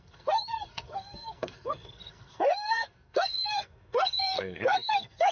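A German Shepherd whining and yelping in a string of about a dozen short high cries, each rising then falling in pitch, coming faster toward the end. The dog is distressed at realising it has arrived at the vet.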